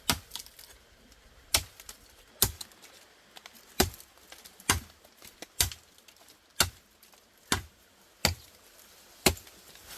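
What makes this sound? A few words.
chopping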